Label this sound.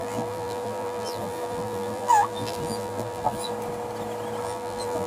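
room tone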